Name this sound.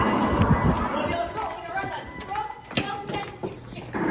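voices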